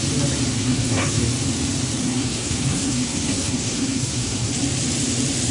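Chopped onion and minced garlic sizzling steadily in fat on a flat-top teppan griddle, with a steady low hum underneath.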